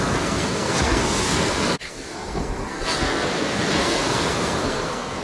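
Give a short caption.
Heavy ocean surf breaking and washing up the beach, with wind buffeting the microphone.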